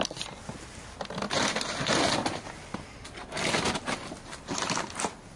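Brown paper bag of potatoes rustling and crinkling in irregular bursts as potatoes are handled, with a few sharp clicks and knocks.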